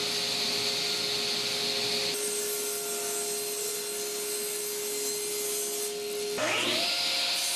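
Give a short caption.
Cabinet table saw running and crosscutting Baltic birch plywood on a crosscut sled.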